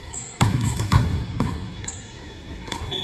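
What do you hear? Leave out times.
Basketball bouncing on a hardwood gym floor during a one-on-one dribble, a handful of irregular thuds that echo in the gym, with short high squeaks of sneakers on the floor between them.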